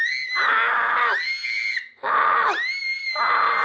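A child screaming: long, high-pitched shrieks with a short break about two seconds in.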